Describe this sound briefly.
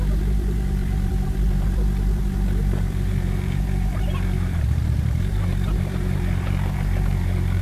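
Diesel engine of a mini excavator running steadily while it digs, with brief dips in engine note as the load changes and occasional knocks of the bucket and tracks on dirt and stone.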